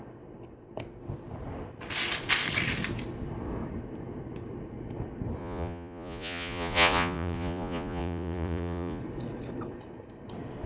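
LEGO Technic plastic parts being handled: scattered small clicks, with two louder bursts of plastic clatter lasting about a second each, one about two seconds in and one about seven seconds in.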